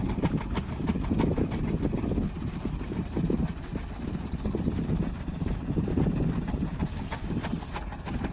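Tractor engine running to drive a PTO-mounted earth auger boring a pile hole into soil, with a dense clatter throughout.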